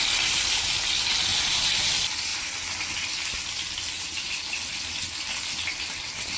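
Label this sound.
frying fish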